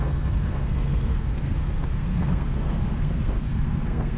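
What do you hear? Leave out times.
Cabin noise inside a Tesla Model 3 Mid Range RWD at track speed: a steady, loud rumble of road and wind noise.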